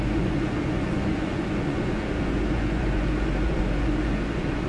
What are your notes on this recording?
arrivée dans le métro M2 à la Sallaz, annonce, sortie de la rame, fermeture des portes, micros Schoeps